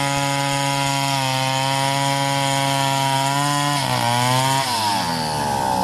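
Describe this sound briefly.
Two-stroke chainsaw running at high revs, ripping lengthwise through a log to cut boards; its pitch wavers slightly as the chain bites.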